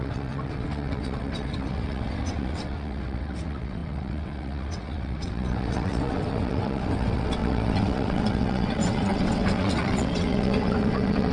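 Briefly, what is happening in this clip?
Diesel engine of heavy construction machinery running steadily.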